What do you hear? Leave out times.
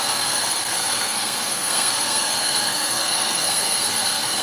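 Model jet turbine in the BVM Super Bandit RC jet running on a ground test: a steady high whine over a loud rush of exhaust.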